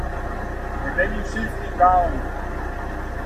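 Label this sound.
crane engine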